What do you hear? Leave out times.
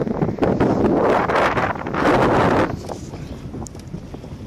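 Wind buffeting the microphone of a camera carried on a moving bicycle.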